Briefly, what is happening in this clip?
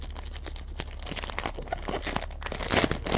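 Foil wrapper of a Panini Prizm football card pack being torn open and crinkled by hand.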